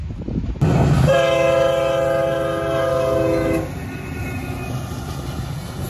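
CN freight locomotive horn sounding one long chord of about two and a half seconds at a grade crossing, then the locomotive and rail cars rumbling past.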